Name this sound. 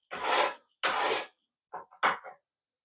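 metal file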